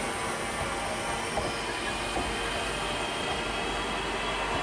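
A train running at a station platform: a steady mix of rail noise and the hum of the train's machinery.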